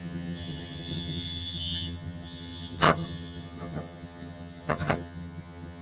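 Three sharp metal clinks, one about three seconds in and a quick pair near five seconds, as kebab skewers are knocked against the grill and its pan, over a steady low rumble of stall and street background noise.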